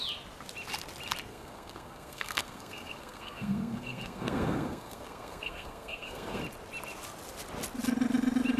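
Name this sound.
forest ambience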